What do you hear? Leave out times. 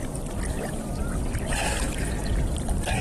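Water splashing and sloshing softly.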